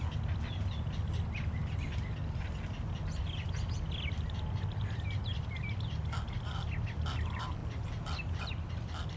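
Nesting waterbirds in a colony calling: many short, scattered squawks and chatters over a steady low rumble.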